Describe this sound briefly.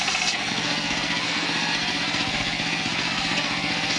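Homemade circular sawmill running steadily, its large toothed blade driven by an engine and cutting timber fed along the table.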